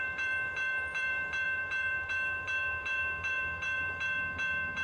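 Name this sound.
crossing bell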